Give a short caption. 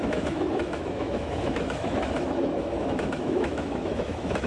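Vietnam Railways passenger coaches rolling past close by, their wheels clattering and clicking on the track.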